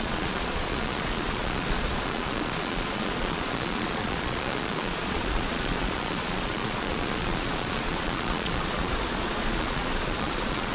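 River water rushing, a steady even rush, with a brief low thump about two seconds in.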